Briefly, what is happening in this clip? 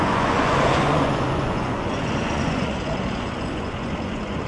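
City street traffic: engines running and vehicles passing.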